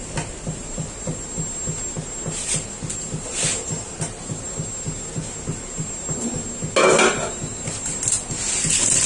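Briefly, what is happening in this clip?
Light clinks of steel utensils.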